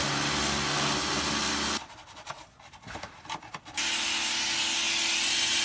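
A motor-driven machine running under a loud, even hiss with a steady hum, in two stretches of about two and a half seconds each, with a few clicks and knocks in the gap between them.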